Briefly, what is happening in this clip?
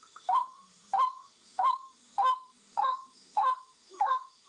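Barred rail (tikling) calling.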